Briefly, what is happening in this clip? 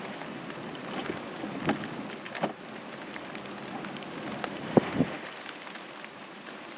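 Freezing rain and sleet falling on ice-glazed surfaces, a steady hiss of precipitation.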